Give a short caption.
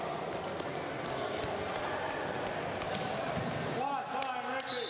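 Indoor five-a-side football in a reverberant hall: the ball being kicked and bouncing in repeated sharp knocks, with players calling out over one another.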